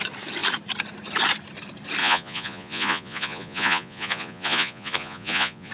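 An ice chisel (spud bar) chopping into lake ice three to five inches thick, cutting out a hole: a steady run of sharp, crunchy strikes, one to two a second, that stop near the end.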